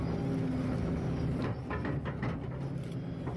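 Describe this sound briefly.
KATO crawler excavator's diesel engine running steadily under working load, heard from inside the cab, as the bucket drags through soft, waterlogged mud.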